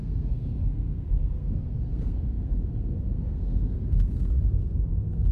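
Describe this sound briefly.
Low rumble inside a car's cabin. It starts as a steady idle hum while the car waits in traffic.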